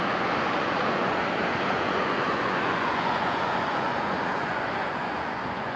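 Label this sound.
waterfall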